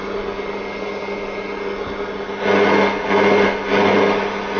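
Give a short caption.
Hiss of static with a low hum from an untuned portable cassette radio's speaker, swelling in short loud bursts as the volume knob is turned up and back down.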